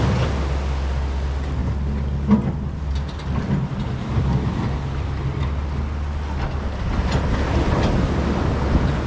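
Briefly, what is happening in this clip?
Wind rumbling on the camera microphone over a steady outdoor wash, with a gusty rise and fall.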